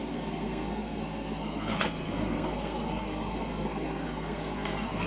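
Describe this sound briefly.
JCB 3DX backhoe loader's diesel engine running steadily under load while the backhoe digs a trench. A few sharp knocks stand out from the digging.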